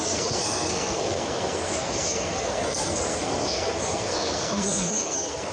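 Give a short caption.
Tropical forest ambience: a steady hiss with many short, high chirps and whistles from several small birds calling throughout.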